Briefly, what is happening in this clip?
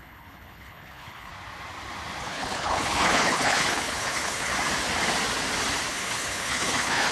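Electric multiple-unit passenger train passing at speed.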